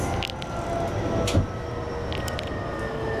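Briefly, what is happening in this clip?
Interior running sound of an E233 series 3000 electric train: the traction motor whine sinks slowly in pitch as the train slows, over a steady low rumble with occasional clicks from the wheels and track.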